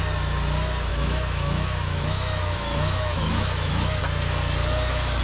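Engine of an AGT Industrial LRT23 tracked mini skid steer running steadily while the machine is driven over gravel, with a higher whine that wavers slightly in pitch above the low engine hum.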